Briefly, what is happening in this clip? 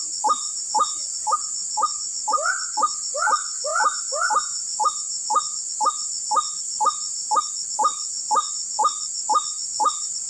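White-breasted waterhen (ruak-ruak) calling.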